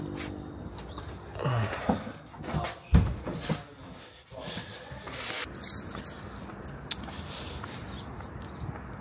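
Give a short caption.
A bunch of keys jangling and clinking as they are carried and used to unlock a door.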